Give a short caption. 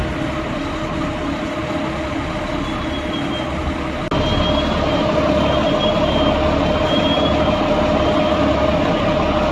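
Scania fire truck's diesel engine running steadily while driving its water pump, a constant hum over a low throb.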